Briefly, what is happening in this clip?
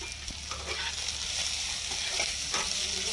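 Onions, chillies and chilli powder sizzling in hot oil in a non-stick wok, with a steady hiss.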